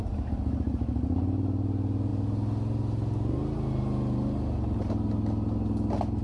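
ATV (quad bike) engine running steadily at low trail speed, its pitch stepping up a little about halfway through, with a couple of short knocks from the rough trail.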